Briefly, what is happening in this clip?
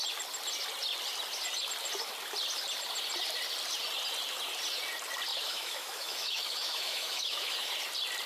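A chorus of small songbirds chirping and singing rapidly over the steady rush of running water.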